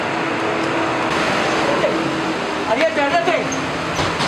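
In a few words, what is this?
police raid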